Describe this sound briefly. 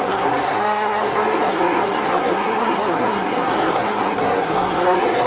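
Airboat engine and propeller running loud, its pitch dipping and rising several times as the throttle is eased and opened again.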